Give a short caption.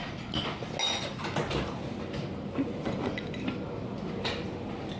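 Metal fork clinking and scraping against a plastic bowl while eating noodles, with scattered small clicks.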